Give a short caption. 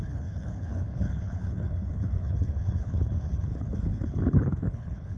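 Double-stack intermodal freight cars rolling past on the rails.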